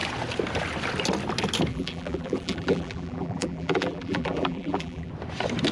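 Water sloshing around a plastic fishing kayak while a fish is netted, with a string of sharp knocks and clicks as the aluminium landing-net handle and gear bump the hull, bunched most thickly in the second half.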